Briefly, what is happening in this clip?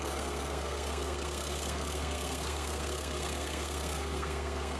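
Loaded gravel truck's diesel engine running steadily on the road, heard from the cab.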